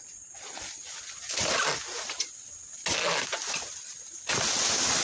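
Oil palm dodos (chisel blade on a long pole) being driven into the palm's fibrous frond bases to cut the fronds: three harsh scraping, rustling strokes, the last the longest.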